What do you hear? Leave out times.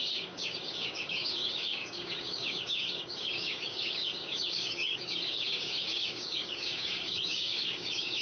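A flock of house sparrows chirping nonstop, many short chirps overlapping into a dense chatter.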